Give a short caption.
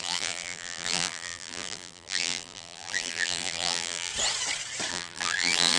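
ARRMA Kraton 6S RC monster truck's brushless electric motor and drivetrain whining, rising and falling in pitch as the throttle is applied in bursts with short pauses. The tyres scrabble and crunch over loose dirt and gravel.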